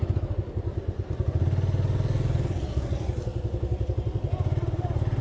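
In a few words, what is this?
motorcycle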